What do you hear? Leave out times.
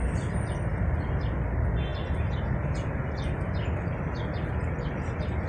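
Small birds chirping and twittering over a steady low rumble, with a few short high whistles.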